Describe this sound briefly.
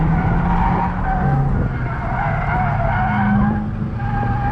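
Subaru WRX's turbocharged flat-four engine heard from inside the cabin, its pitch repeatedly rising and falling as the car is driven hard, over heavy tyre and road noise.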